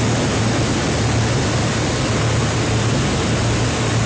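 Loud, steady industrial din of a steel plate shop: an even roar with a constant low hum underneath, with no distinct knocks or clangs.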